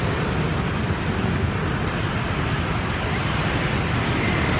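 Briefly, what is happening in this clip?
Passenger train coaches rolling past on the rails, a steady running noise of wheels and bogies that carries on as the last coach goes by and draws away.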